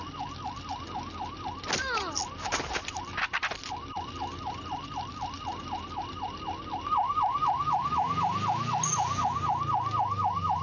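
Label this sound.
siren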